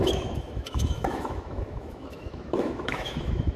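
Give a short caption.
Tennis rally on a hard court.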